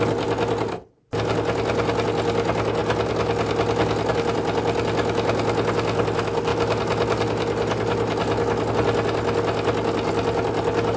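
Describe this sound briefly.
Domestic sewing machine running steadily, free-motion stitching through quilt layers.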